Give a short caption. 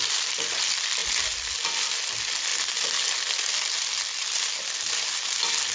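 Boiled fusilli pasta with potatoes and carrots frying in a non-stick pan: a steady sizzling hiss, with light scrapes and clicks as a wooden spatula stirs it through so it doesn't stick.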